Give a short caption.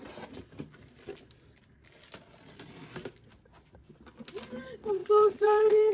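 Box cutter slicing the packing tape on a cardboard carton, with scraping and crinkling of the cardboard.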